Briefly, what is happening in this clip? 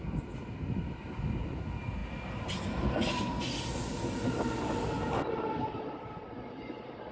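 Pacific National freight train passing close by.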